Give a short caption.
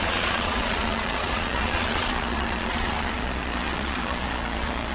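Semi-truck's diesel engine running as the tractor-trailer rolls slowly past, with tyre and road noise.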